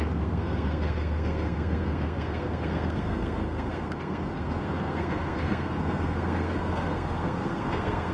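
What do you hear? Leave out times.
Amtrak Empire Service passenger train rolling across a steel swing bridge, with a steady rumble of wheels on rail.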